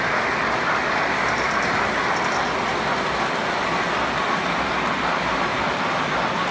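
O-gauge model train cars rolling along the track, a steady even rolling noise of metal wheels on rail.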